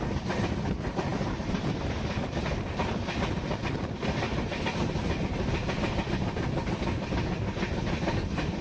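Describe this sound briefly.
Train running at speed, heard from on board: a steady rumble of wheels on rail with occasional clacks over the rail joints.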